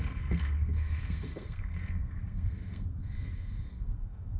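Steady low hum of a mill-drill's motor running, with a short hiss coming twice, about two seconds apart, and a few faint clicks.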